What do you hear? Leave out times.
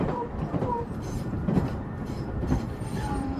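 Running noise inside a passenger train car.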